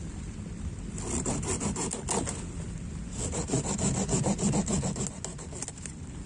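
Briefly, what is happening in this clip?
A hand saw cutting through woody lantana stems in bouts of rapid back-and-forth strokes, with sharp single clicks from snapping twigs or the tool in between.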